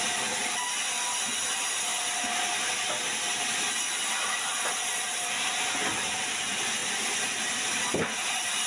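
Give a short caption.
Sawmill band saw running and cutting lengthwise through a sengon (albizia) log, a loud even hiss, with a few short knocks.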